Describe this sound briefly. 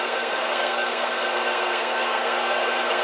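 Metal lathe running steadily with a whine of constant tones as its four-jaw chuck spins and a small boring bar takes a light cut inside a thin filter adapter ring.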